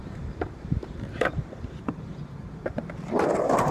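Skateboard dropping into a concrete bowl: a few light clicks and knocks of the board at the edge, then about three and a half seconds in a loud smack as the board lands on the ramp, followed by the wheels rolling on concrete.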